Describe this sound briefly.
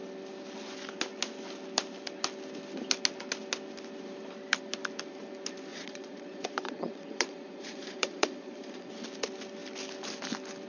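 Kukri machete chopping woody weed stems.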